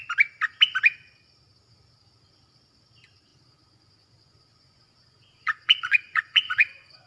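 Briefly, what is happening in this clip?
Caged decoy songbird.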